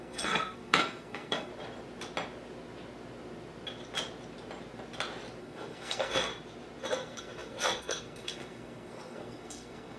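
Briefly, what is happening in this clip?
Irregular metallic clinks and knocks as square aluminum tubing, a steel bow saw blade and cotter pins are handled and fitted together while assembling a takedown bow saw.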